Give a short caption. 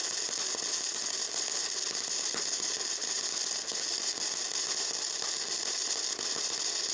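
Gasless flux-core wire welder (WR0-250) arc crackling and sizzling steadily without a break while a bead is laid with stainless steel wire on a 6 mm plate.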